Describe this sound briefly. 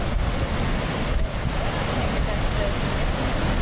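Heavy sea surf surging and breaking over rocks in a steady, unbroken rush, with wind buffeting the microphone.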